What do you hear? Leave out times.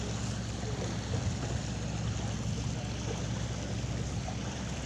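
Steady seaside ambience: surf and wind buffeting the microphone, with a constant low rumble.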